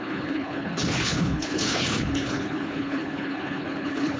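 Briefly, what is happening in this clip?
Cat knocking a suspended-ceiling tile up out of its grid and scrambling through.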